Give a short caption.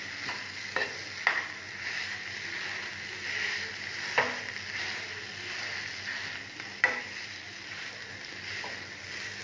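Spiced mashed-potato kachori filling frying with a steady sizzle in a nonstick pan over a gas flame, while a metal spoon stirs and mashes it, scraping the pan with scattered sharp taps. The filling is being cooked through and mixed.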